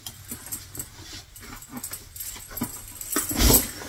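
Small rustles and knocks as a person moves about a padded leather office chair, then a dull thump near the end as he sits down in it.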